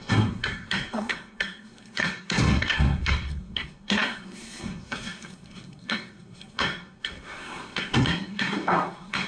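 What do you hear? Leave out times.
Metal fork clinking and scraping against a plate as scrambled eggs are mixed together, in many short, irregular taps and scrapes.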